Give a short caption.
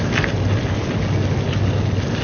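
Boiling water poured in a steady stream from a metal kettle into a plastic bowl over dry rice vermicelli, a faint, even splashing with a few light ticks.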